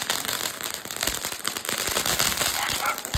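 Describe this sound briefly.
Ground firecrackers and spark fountains going off: a fast run of sharp cracks and pops over a hiss of spraying sparks.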